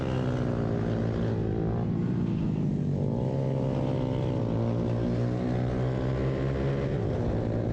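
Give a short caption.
Honda Grom's 125 cc single-cylinder four-stroke engine at racing revs, its note rising and dropping again and again as the rider accelerates through the gears and backs off for corners.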